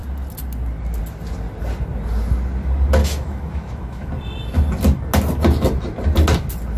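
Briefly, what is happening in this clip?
A large padlock and its keys being handled on a metal hasp on a wooden cabinet door: scattered sharp metallic clicks, clinks and key jingles as the padlock is fitted and tested.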